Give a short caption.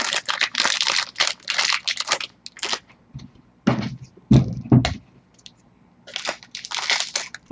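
Plastic wrapping crinkling and tearing as a pack of sports cards is opened.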